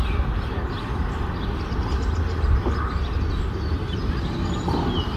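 Outdoor riverside ambience: a steady, uneven low rumble with a few faint bird chirps over it.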